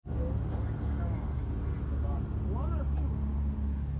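Outboard motors of a sport-fishing boat running steadily under way, a constant low drone mixed with the rush of the wake and wind.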